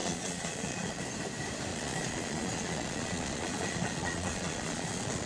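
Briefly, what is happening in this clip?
Freight train cars rolling past at trackside: steel wheels clicking over the rail joints with a steady, loud rumble.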